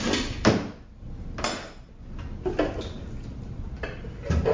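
Metal transmission oil pan being pried off its silicone seal and lifted away from the case: a scrape, then a few separate metal clanks and knocks.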